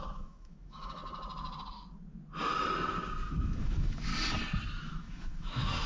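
A person breathing heavily: about four long, airy breaths in and out, each lasting roughly a second.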